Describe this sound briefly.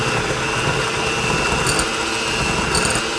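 Electric hand mixer running steadily at speed, its beaters creaming butter and granulated sugar in a bowl, with a constant motor whine.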